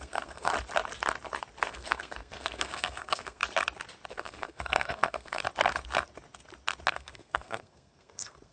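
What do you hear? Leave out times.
A dog eating from a paper bowl.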